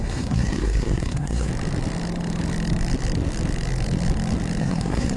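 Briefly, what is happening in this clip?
Boat motor running steadily at trolling speed, a low hum that fades in and out, over a constant rush of wind and water.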